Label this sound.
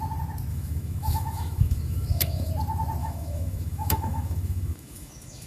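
bird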